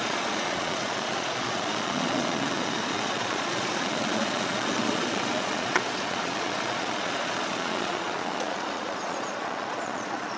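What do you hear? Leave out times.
A narrowboat's engine running steadily as the boat cruises, under an even hiss.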